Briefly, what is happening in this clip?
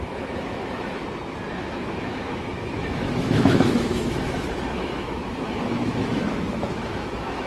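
A train's coaches rushing past at speed.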